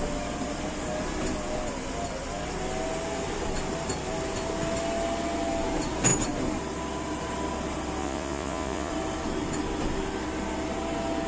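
JCB 3DX backhoe loader's diesel engine running steadily as the machine drives, heard from inside the cab. One sharp clack about six seconds in.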